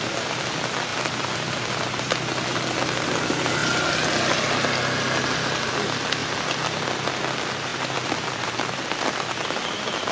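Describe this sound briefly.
Steady rain falling: an even hiss with no break.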